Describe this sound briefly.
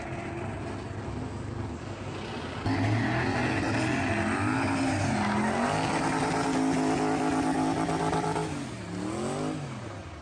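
Pickup truck engines revving up and down over and over as the trucks drift and do donuts, with tire noise from the spinning rear wheels.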